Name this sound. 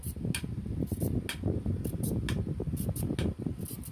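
vegetable peeler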